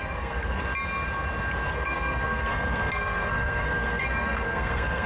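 Canadian National diesel-electric freight locomotives, led by GE C40-8M 2423, rolling slowly past with a continuous low engine rumble and a steady high whine. Sharp ringing metallic clicks from the wheels on the rails come irregularly, about one or two a second.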